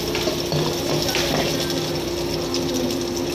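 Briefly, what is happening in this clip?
Metal utensil stirring and scraping food in a frying pan.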